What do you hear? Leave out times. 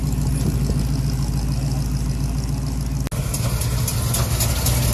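A car engine idling loudly and close by, with a steady, deep, low rumble.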